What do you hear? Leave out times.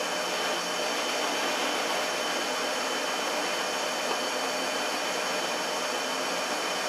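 A steady whirring hiss like a fan or household appliance running, with a few faint crunches from a Shar-Pei puppy chewing raw chicken ribs.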